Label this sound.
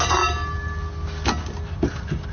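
bowl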